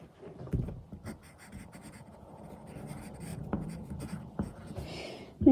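Graphite pencil scratching on paper in short, faint strokes as a signature is written.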